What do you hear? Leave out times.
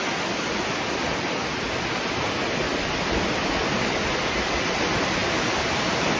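Steady, even rushing ambient noise outdoors, with no distinct events in it.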